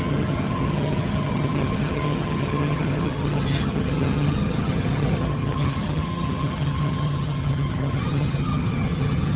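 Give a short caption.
Hitachi ZX140W-3 wheeled excavator's diesel engine running steadily as the machine drives and manoeuvres, with a thin steady whine over the engine noise.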